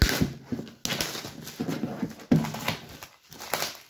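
Clear plastic shrink wrap crinkling and tearing as it is pulled off a cardboard jigsaw puzzle box, in irregular crackly rustles.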